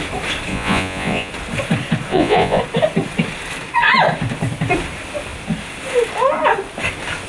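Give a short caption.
A small dog making faint, scattered whines and yips.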